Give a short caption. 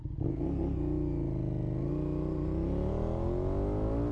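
KTM 1290 Super Duke R's V-twin engine running steadily.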